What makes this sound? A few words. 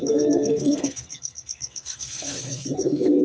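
pigeon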